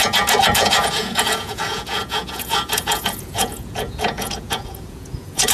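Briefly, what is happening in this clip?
Steel brake caliper slide pin being worked rapidly back and forth in its bore in the caliper carrier, rubbing and scraping out a build-up of dry old grease and fine metal after a spray of brake cleaner.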